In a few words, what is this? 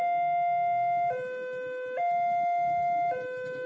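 level crossing alarm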